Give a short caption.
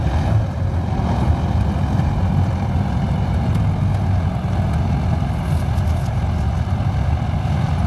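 Tractor-mounted combine harvester on a John Deere 5405 4WD tractor, its diesel engine running steadily as a low rumble while it works through the paddy.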